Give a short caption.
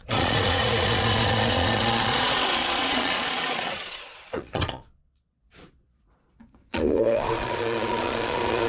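Jigsaw sawing through a wooden board, its motor running steadily.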